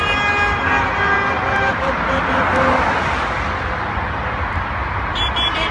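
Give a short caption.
Road traffic passing on a wide city street, with a steady low rumble.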